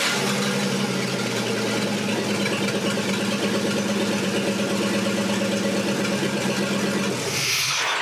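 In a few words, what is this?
truck engine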